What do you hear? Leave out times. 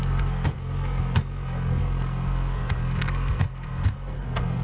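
Pneumatic coil nailer firing 3¼-inch galvanized nails into tongue-and-groove roof boards: a series of sharp shots at irregular spacing.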